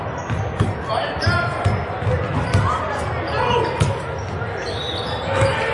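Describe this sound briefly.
Several basketballs bouncing irregularly on a hardwood gym floor as players dribble and shoot around, with people talking in the background.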